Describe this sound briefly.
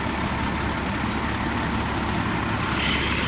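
Fire engine running steadily with a low rumble.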